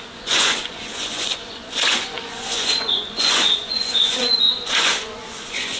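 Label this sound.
food mixing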